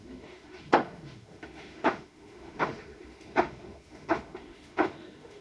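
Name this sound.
potter's wheel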